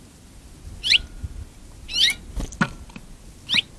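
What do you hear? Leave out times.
Small songbirds calling.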